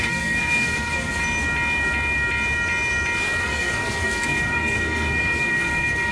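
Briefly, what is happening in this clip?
Freight train of enclosed autorack cars rolling steadily past, with a steady high-pitched ringing squeal over the rumble of the wheels.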